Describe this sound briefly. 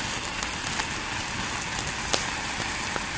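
A cake fountain firework burning with a steady hiss and a few scattered small crackles.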